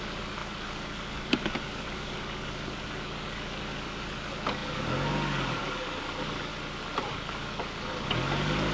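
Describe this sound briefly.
Jeep Cherokee Trailhawk's engine pulling under load up a steep dirt hill.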